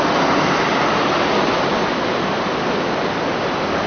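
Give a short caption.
Steady outdoor city traffic noise.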